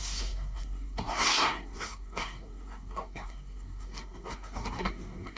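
Paper pages of a spiral-bound planner being flipped and handled, with soft rustling and a louder rustle of paper about one and a half seconds in, plus scattered light taps and clicks.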